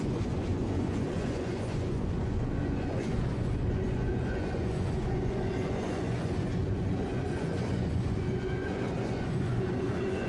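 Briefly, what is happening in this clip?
Freight train cars rolling past close by, a steady loud rumble with wheels clicking over rail joints and short bits of wheel squeal now and then.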